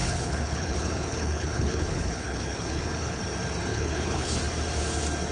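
Steady low engine and road rumble of a car heard inside its cabin while driving.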